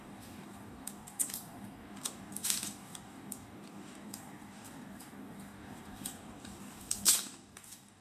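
Small clicks, taps and rustles of a smartphone and its small packaging being handled and opened, with a louder click about seven seconds in. A faint steady hum runs underneath.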